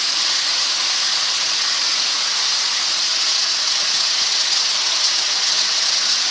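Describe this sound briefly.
Hair dryer fitted with a diffuser, blowing a steady hiss of air while drying hair.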